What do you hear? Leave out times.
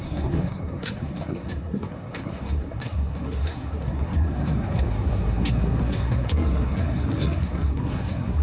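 Car driving, a steady low engine and road rumble with many small ticks and rattles over it.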